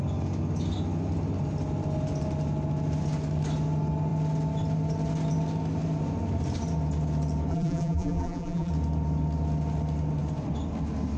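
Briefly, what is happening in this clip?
Inside a moving NABI 45C-LFW city bus: a steady low engine drone with a faint whine that rises and falls as the bus speeds up and slows, shifting pitch a few times as it changes gear. Scattered rattles and clicks come through over it.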